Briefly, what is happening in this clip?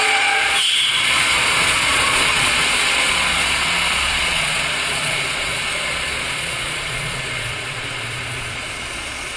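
Supercharged car engine idling.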